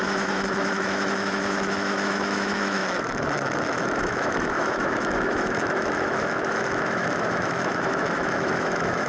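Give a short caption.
Motorcycle engine running under way, with heavy wind and road rush on a camera mounted on the front fork leg.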